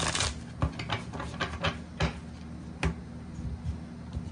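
A deck of tarot cards riffle-shuffled for about half a second, then a string of taps and clicks as the cards are squared and set down in piles on a wooden table, the loudest about two seconds in.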